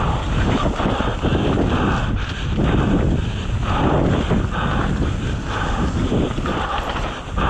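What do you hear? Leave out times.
Wind buffeting the camera microphone over the low rumble of a mountain bike rolling fast down a rough dirt trail.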